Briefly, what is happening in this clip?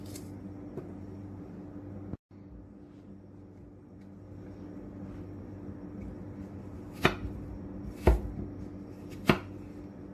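Apples being cut on a wooden cutting board.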